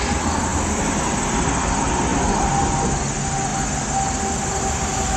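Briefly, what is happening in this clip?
Rural evening ambience.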